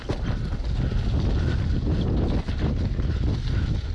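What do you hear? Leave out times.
Downhill mountain bike ridden over a rough dirt trail: a steady heavy rumble of wind buffeting the GoPro's microphone and tyres on the ground, broken by many quick rattling knocks from the bike.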